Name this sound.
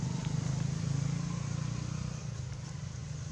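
engine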